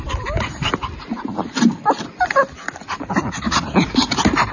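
Small dogs panting and snuffling right at the microphone, with brushing and knocking noises as they push against the phone; the loudest knock comes about three and a half seconds in.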